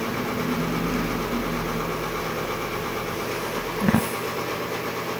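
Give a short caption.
A German Shepherd chewing and mouthing a ball, over a steady low mechanical hum.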